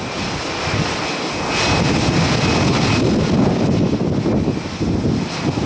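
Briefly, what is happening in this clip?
Steady jet aircraft noise around the apron, with a thin high whine running through it, while strong gusting wind buffets the microphone in surges.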